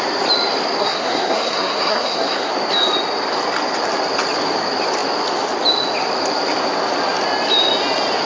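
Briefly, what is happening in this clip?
Birds calling.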